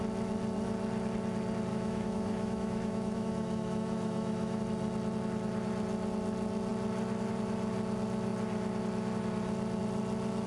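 DJI Phantom 2 quadcopter's four electric motors and propellers humming steadily in flight, heard from the camera on the drone itself: an even, many-toned buzz that holds the same pitch and loudness throughout.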